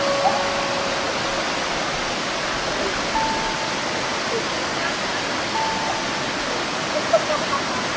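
Steady rush of a small waterfall pouring over rock into a stream. Short, clear single-pitch notes sound faintly over it every couple of seconds.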